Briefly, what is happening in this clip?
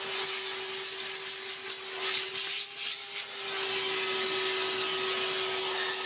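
Numatic Henry cylinder vacuum cleaner running steadily, a motor whine over a rush of air, as its crevice tool sucks dust out of a plastic cyclone bin. Irregular scraping and rubbing of the nozzle on the plastic sounds over it, with the whine dipping briefly now and then.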